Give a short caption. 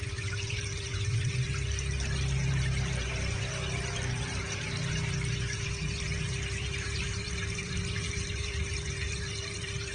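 Aquarium filter and air line running: a steady trickle of water with a constant hum.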